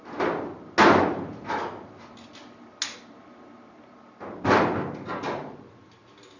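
Aluminium wing skin being handled and fitted against a metal wing: a series of knocks and thuds, some with a short metallic ring, loudest about one and four and a half seconds in.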